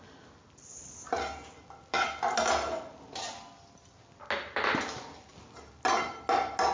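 Steel kitchen utensils clinking: a steel bowl set down and a slotted steel spoon knocking and scraping in a frying pan. The clinks come one by one, each with a short ring, and come closer together near the end.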